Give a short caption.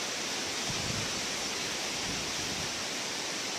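River water rushing over a wide, rocky riverbed.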